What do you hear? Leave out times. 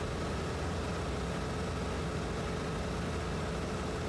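Zenith CH750 light aircraft's piston engine and propeller running steadily in flight, heard from inside the cockpit.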